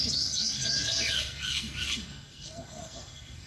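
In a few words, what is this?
bird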